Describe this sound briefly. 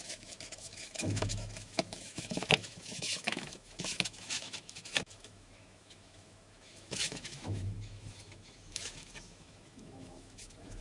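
Cardboard and a metal ruler being handled on a tabletop: irregular rustles, taps and scrapes as the cardboard strip is measured and folded, with a few dull thumps.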